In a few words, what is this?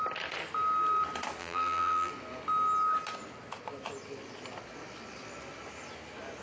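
reversing alarm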